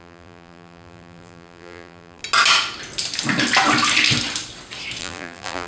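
Water from a tap running and splashing into a sink, starting suddenly about two and a half seconds in and tailing off near the end.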